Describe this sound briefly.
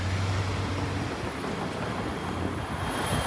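Road traffic passing on a street.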